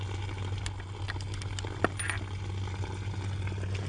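Scattered metallic clinks and taps from a ratchet and socket working the spark plugs on a Yamaha 15 hp outboard, over a steady low hum.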